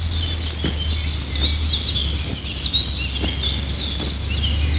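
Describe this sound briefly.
Several small birds singing and chirping over a steady low rumble, with a few soft footfalls here and there.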